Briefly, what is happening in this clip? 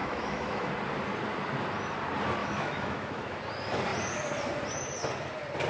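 Street ambience.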